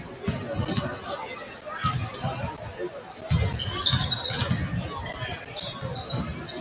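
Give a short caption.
Several basketballs bouncing on a hardwood gym floor during warm-up layups and dribbling: a steady run of irregular, overlapping thuds, echoing in a large gym.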